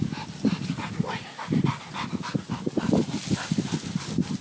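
A spaniel panting in short, irregular breaths.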